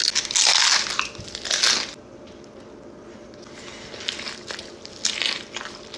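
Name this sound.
chewing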